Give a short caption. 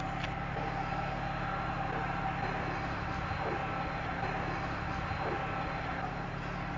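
Airbus A300-600 freighter's twin turbofan engines running at low taxi thrust as it lines up: a steady whine over a low rumble.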